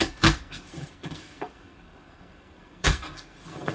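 Cardboard box being handled and opened: a knife slits the packing tape along its seam and the box is tipped over. A few short knocks and scrapes, with a louder knock about three seconds in.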